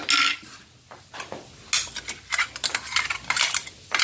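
Metal spoon clinking and scraping as ground green chilli and ginger-garlic paste is knocked out of a mixer-grinder jar into a plastic tub. A quick run of clinks and knocks, a short lull about half a second in, then a denser run of clicks near the end.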